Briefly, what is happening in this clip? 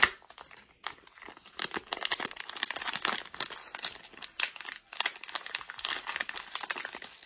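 Plastic packaging crinkling and crackling in irregular sharp bursts as a clear plastic pouch and a metallic bag are opened by hand and a red bubble-wrap sleeve is pulled out.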